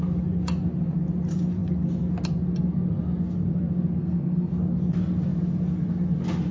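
A steady low mechanical hum, with a few sharp clinks of a metal spoon against a steel cooking pot as meat is added to chopped onions.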